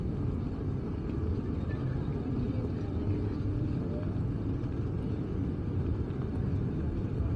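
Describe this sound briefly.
Steady low rumble of city street ambience, like traffic heard along a shopping street, with no distinct events standing out.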